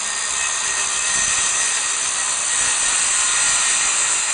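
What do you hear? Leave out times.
Circular saw running with its blade cutting along a line through particleboard: a steady high whine throughout.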